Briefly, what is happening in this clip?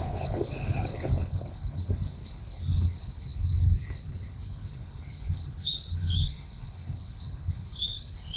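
High-pitched, steady chorus of insects.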